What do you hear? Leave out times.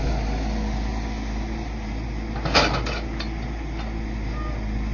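Tata Hitachi hydraulic excavator's diesel engine running steadily under load as the machine digs and swings its bucket.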